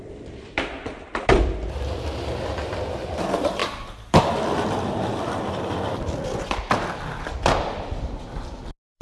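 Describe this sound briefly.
Skateboard wheels rolling on asphalt and concrete, broken by many sharp cracks of the board popping and slapping down on landings.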